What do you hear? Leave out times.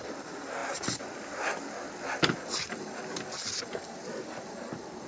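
Garden hose spray nozzle jetting water onto vinyl golf cart seats: a steady hiss and splatter.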